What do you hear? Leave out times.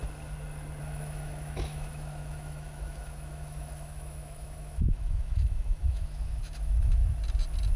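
Electric Krot motor cultivator, its motor fed by a frequency converter, running steadily while pulling a plow through soil, with a low hum and a high steady whine.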